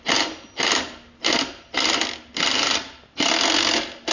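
Cordless 19.2-volt 3/8-inch impact wrench hammering as it runs the engine mounting bolts onto a push-mower deck. It comes in five short trigger pulls about half a second apart, then two longer runs near the end.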